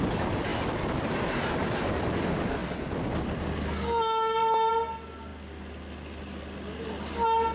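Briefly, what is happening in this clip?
Rushing wind and rail noise heard from a moving train running alongside another train.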